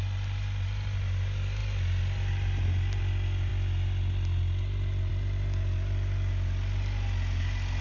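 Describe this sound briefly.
Suzuki GSX-R750 inline-four engine idling steadily.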